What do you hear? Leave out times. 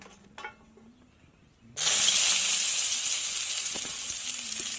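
Light clicks as small spice-coated fish are handled on a steel plate.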